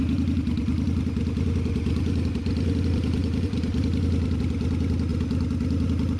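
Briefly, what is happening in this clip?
Harley-Davidson V-Rod Night Rod's liquid-cooled V-twin starting up.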